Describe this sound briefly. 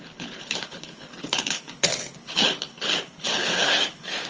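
Handfuls of corroded coins clinking and clattering as they are dropped into a rock tumbler's drum. Sharp clinks come one after another, with a couple of longer rattles as coins pour in together.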